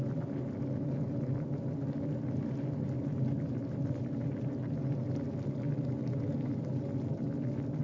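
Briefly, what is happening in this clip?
A pot of coconut milk with bamboo shoots boiling hard on a stove: a steady low rumble of bubbling that keeps up without change.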